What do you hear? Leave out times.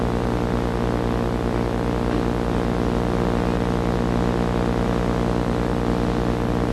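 A steady, even hum made of many fixed tones, slowly growing a little louder, with a few faint scratchy sounds over it.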